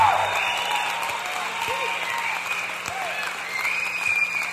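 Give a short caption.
Audience applause with scattered shouts, coming in suddenly at full strength and slowly fading.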